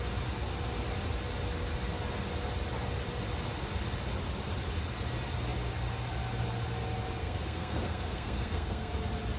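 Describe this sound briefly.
Running noise inside a Hanshin Jet Car armature-chopper electric train: a steady low rumble with the chopper's characteristic hum and whining tones that slowly fall in pitch.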